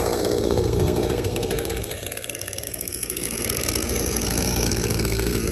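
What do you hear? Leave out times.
Gas string trimmer cutting a lawn edge along concrete.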